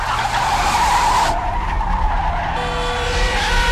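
Car tyres screeching in a skid over a low engine rumble. A steadier, higher-pitched squeal takes over about three seconds in.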